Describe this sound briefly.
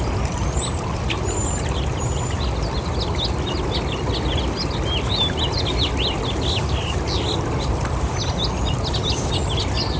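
Many small birds chirping in quick, high, overlapping calls over a steady low rumble.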